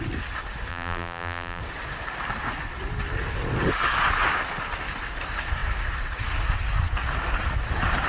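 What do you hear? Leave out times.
Skis sliding and scraping over hard-packed piste snow, with wind rushing over the microphone.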